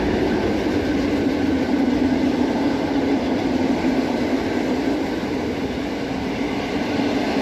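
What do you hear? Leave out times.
Freight train of covered hopper wagons rolling past on the rails.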